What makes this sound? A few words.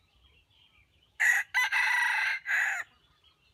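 rooster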